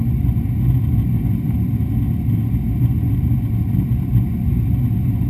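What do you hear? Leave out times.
Steady low rumble inside the cabin of a Boeing 777-200 in flight: engine and airflow noise.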